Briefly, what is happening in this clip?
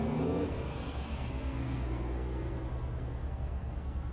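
Semi-truck diesel engines running as big rigs pull away.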